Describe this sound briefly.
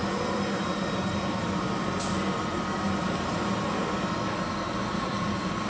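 Steady mechanical drone of simulated ship engines running, played by a touchscreen ship engine-control simulator as its throttle is worked.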